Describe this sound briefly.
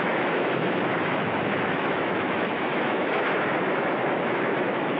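Dense, continuous battle gunfire, a steady unbroken roar without separate shots standing out, on an old narrow-band film soundtrack.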